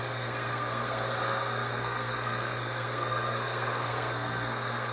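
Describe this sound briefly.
A small electric motor running steadily, a hum with a thin high whine over it.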